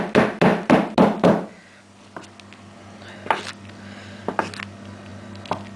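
A rapid series of loud knocks, about four a second, that stops about one and a half seconds in: a wooden soap mould being banged on the worktop to settle the thick batter. After it come a few light clicks of a spoon against the mould as the soap top is swirled.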